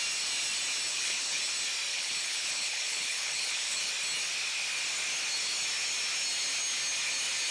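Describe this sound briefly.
Handheld angle grinder running at full speed, its abrasive disc grinding the cutting edge of a steel lawnmower blade clamped in a vise: a steady high whine with a grinding rasp.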